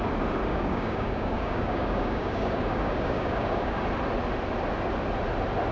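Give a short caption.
A long CN freight train of empty bulk cars rolling past, with steady wheel-on-rail noise.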